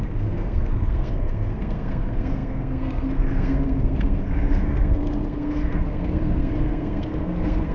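Wind rushing over the microphone and tyre noise from a bicycle riding along a paved road. A steady low hum joins about two seconds in and rises slightly in pitch.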